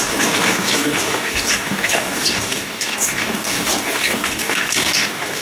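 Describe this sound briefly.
Giant burrowing cockroaches scrabbling in a plastic tub as a hand handles them: faint, irregular scratches and clicks of their spiny legs on the plastic.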